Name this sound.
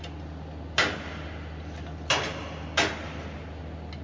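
lid clamp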